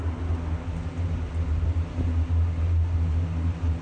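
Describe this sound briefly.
Small Mitsubishi Electric elevator car with a propeller-type roof fan: a steady low hum from the fan and car.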